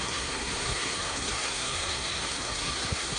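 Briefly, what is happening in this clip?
Fiat Ulysse 2.0-litre XU10J2 four-cylinder petrol engine idling steadily, heard with the bonnet open.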